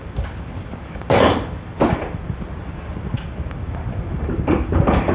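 Bosch BGS21X320 bagless canister vacuum cleaner set down on a laminate floor with a clunk just under one and a half seconds in, followed by a lighter knock and then clatter of its hose and wand being handled. The motor is not running.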